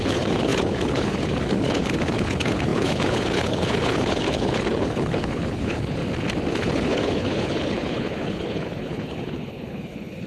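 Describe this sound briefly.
Motorcycle riding at speed.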